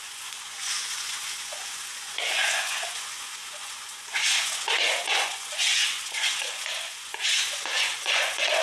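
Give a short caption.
Crumpet batter frying in hot oil in a frying pan.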